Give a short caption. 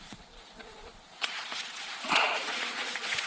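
Flying insects buzzing close around the microphone, over a low rustle, with a few faint clicks.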